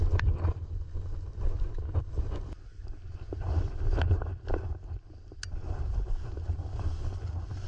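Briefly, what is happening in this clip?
Skis carving and scraping over packed, groomed snow, with sharp edge scrapes on the turns. Wind rumbles across the action-camera microphone.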